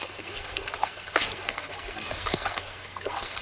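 Small waves lapping faintly against a rocky shoreline, with a few scattered small clicks and knocks.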